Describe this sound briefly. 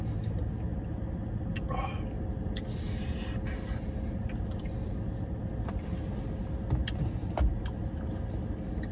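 Steady low hum inside a parked car's cabin, with faint scattered clicks and scrapes of a plastic spoon in a paper cup of frozen dessert as it is eaten.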